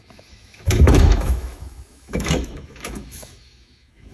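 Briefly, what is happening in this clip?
A wooden interior door being handled, opening and closing: several knocks and bumps.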